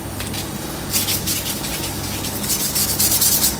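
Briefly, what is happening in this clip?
Paintbrush rubbing wet acrylic paint over paper in repeated circling strokes, a faint scratchy brushing. A low hum pulses evenly underneath.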